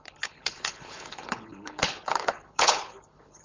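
Go stones being placed and moved on a large wall-mounted demonstration board: a series of sharp, irregular clicks, with a couple of short swishes of stones sliding across the board.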